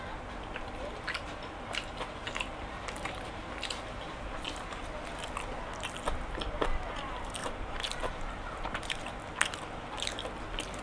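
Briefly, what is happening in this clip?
Close-miked eating: a person chewing gado-gado with peanut sauce, with many irregular sharp mouth clicks and smacks, and a spoon scooping the food off a banana-leaf wrapping.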